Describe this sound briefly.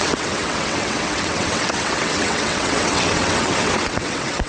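Heavy rain falling steadily, with rainwater running and splashing over the ground.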